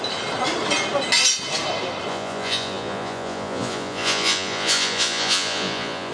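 Several sharp metal clanks and clinks of steel railway bogies and tools, scattered irregularly over a steady workshop din, during a bogie exchange that changes the coaches' wheels for a different track gauge.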